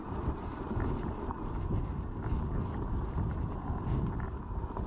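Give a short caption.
Wind buffeting the microphone of a chest-mounted GoPro during a mountain bike ride: a loud, gusty low rumble with scattered light ticks.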